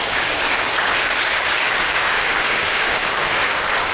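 Congregation applauding: a steady patter of many people clapping.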